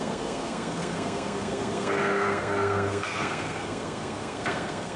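Automatic spiral paper tube machine running with a steady noise. About two seconds in, its circular blade cuts through the cardboard core with a louder, pitched buzz lasting just over a second, and a single sharp click follows near the end.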